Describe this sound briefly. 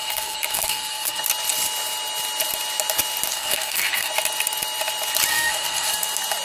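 Scattered light taps, clicks and rustles of paper and craft tools being handled on a desk: an acrylic stamp block pressed onto an envelope, and the paper envelope being folded.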